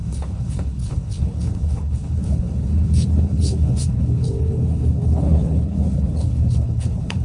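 Foam brush dabbing and stroking acrylic paint onto paper on a tabletop: clusters of quick soft taps, about three a second, with pauses between, over a steady low room hum.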